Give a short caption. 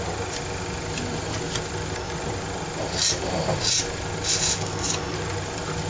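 Tonic scissors snipping a rubber stamp free of its very sticky mounting sheet.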